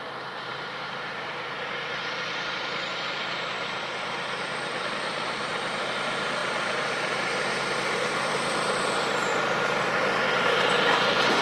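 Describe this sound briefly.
GE ES44AC diesel-electric locomotive with its twelve-cylinder engine, leading a loaded grain train. Its engine and the train's running noise grow steadily louder as it approaches.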